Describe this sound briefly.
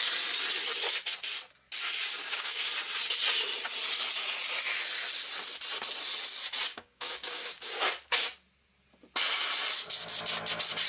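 Compressed air blowing from an air-hose nozzle into a model boat's hull.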